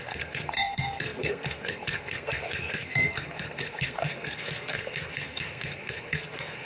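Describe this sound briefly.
A fork beating eggs in a ceramic bowl.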